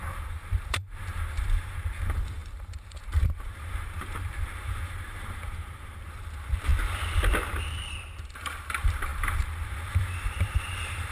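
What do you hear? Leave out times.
Downhill mountain bike ridden fast over cobbles and ramps, heard from a camera mounted on its handlebars: wind rushing over the microphone, with frequent knocks and rattles from the bike.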